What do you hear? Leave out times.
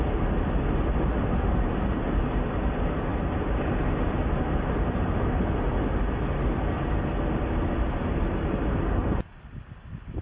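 Car driving, heard from inside the cabin: a loud, steady rumble of engine and road noise.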